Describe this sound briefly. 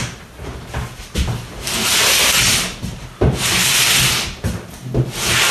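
Tall cardboard digital-piano box being scraped and shuffled across the floor.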